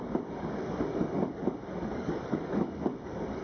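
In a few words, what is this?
train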